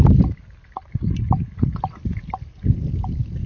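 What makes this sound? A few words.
mortar and pestle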